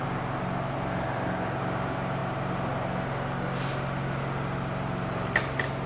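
Steady low machine hum in a small room, with a few faint short ticks and squeaks of a marker on a whiteboard in the second half.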